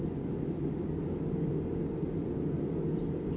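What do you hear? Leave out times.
Steady drone of jet engines and rushing air inside an airliner cabin in flight, with a low hum running under it.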